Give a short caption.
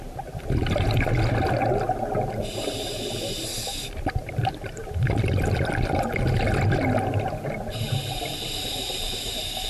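Scuba diver breathing through a regulator underwater.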